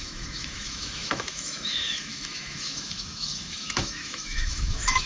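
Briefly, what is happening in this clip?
Steel bowls and plates clinking as food is handled, with a few sharp clinks spread through, two of them louder than the rest.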